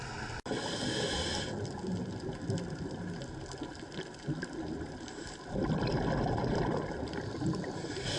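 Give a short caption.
A scuba diver's regulator breathing, recorded underwater.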